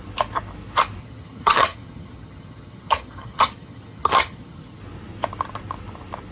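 Sharp plastic clicks of a pistol being drawn from and pushed back into a Kydex inside-the-waistband holster as it snaps in and out of its retention. There are about seven clicks in the first four and a half seconds, the loudest near two seconds in and again near four and a half, then a few faint ticks.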